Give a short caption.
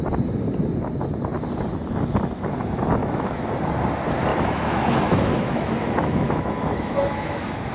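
Garbage truck's diesel engine running as it pulls up beside curbside cans and works them.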